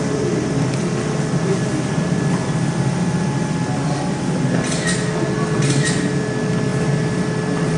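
Steady low machine hum with a faint high tone through it, and two brief hissing sounds about four and a half and five and a half seconds in.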